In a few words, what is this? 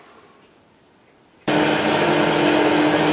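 lathe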